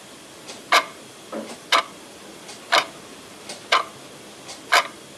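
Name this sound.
clock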